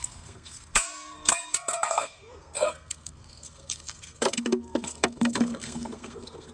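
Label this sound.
dog bowl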